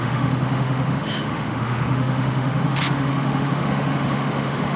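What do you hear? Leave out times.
Car engine running steadily at low speed with road noise, a low even hum.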